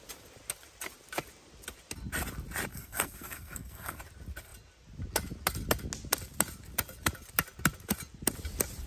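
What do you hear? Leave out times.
A small hand shovel chopping and scraping into stony soil.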